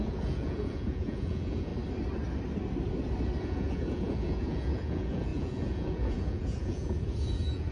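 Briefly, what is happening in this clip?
Norfolk Southern freight cars rolling past at close range.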